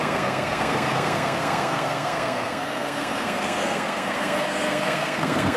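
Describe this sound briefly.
Volvo side-loading garbage truck pulling up and working its automated bin arm. The engine and hydraulic whine rise and fall as the arm lifts, tips and lowers a wheelie bin.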